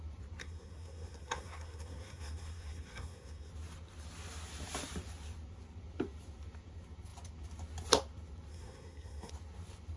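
Boots being pulled off and slip-on slippers put on: rustling of clothes and shoes with a few soft knocks and one sharp knock a little past seven and a half seconds in. A steady low hum sits underneath.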